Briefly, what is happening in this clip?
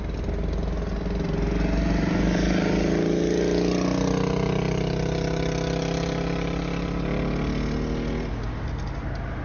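Mazda MX-5 NC roadster's four-cylinder engine accelerating with the top down.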